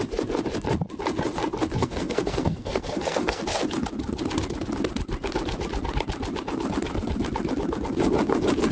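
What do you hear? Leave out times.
A squishy ball covered in soft rubbery strands rubbed and squeezed rapidly right against the microphone: a dense, continuous scratchy crackle of many tiny clicks.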